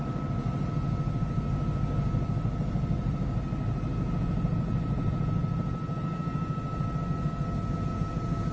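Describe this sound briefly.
Helicopter cabin noise in flight: the steady running of the engine and rotor, with a steady high whine over a low rumble.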